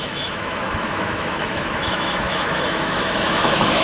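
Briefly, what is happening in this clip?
Road traffic passing close by on a bridge, growing louder as vehicles sweep past one after another.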